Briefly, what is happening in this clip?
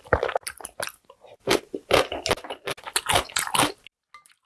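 A person chewing and biting mouthfuls of spicy tteokbokki (chewy rice cakes in sauce), giving many sharp mouth clicks in irregular runs, broken by a couple of brief pauses.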